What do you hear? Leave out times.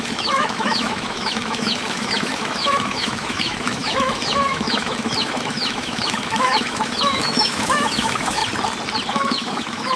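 Birds calling outdoors.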